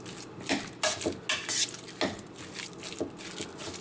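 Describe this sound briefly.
A metal spoon stirring and mashing raw sausage-meat filling in a bowl, with irregular scrapes and clicks of the spoon against the bowl.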